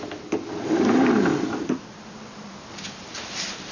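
Square Off self-moving chessboard's motor-driven carriage under the board sliding a chess piece into place. Its motor whine rises and falls in pitch as it speeds up and slows, and stops with a click about two seconds in. It is not too loud, but you can definitely hear it.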